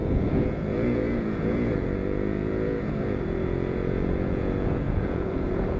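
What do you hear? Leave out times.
KTM RC sport bike's single-cylinder engine running while the bike is ridden, picking up speed.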